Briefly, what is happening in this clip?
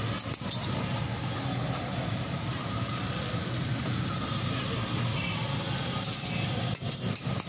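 Busy street traffic running steadily.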